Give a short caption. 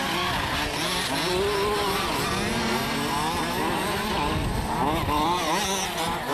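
Several large-scale (1:5) off-road RC buggies with small two-stroke petrol engines revving at once. Their overlapping pitches keep rising and falling as the cars accelerate and brake around the track.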